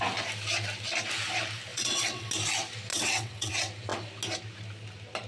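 Steel spatula stirring and scraping ground tomato paste around a metal wok, the paste sizzling in hot butter and oil. Sharper scrapes and clicks of the spatula on the pan come from about one and a half seconds in, and it grows quieter near the end.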